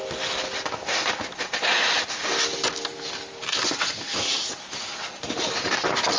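Loose sheets of drawing paper rustling and sliding as they are leafed through and lifted, with louder rustles about one and a half seconds in and again near the end.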